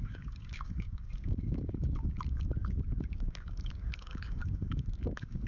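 Wind buffeting the microphone in a heavy, uneven low rumble, with water splashing and lapping close by in many small sharp ticks.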